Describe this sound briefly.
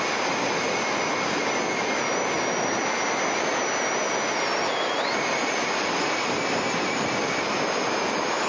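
Wind rushing over the microphone of a mountain bike descending a paved road at high speed: a loud, steady rush of noise, with faint high whistles that waver in pitch.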